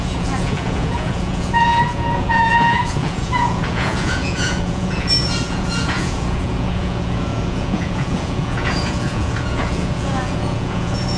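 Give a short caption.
Taiwan Railway EMU500 electric multiple unit running at speed, heard from inside the passenger car: a steady low rumble of wheels on track and running gear, with occasional brief high-pitched squeaks and ticks on top.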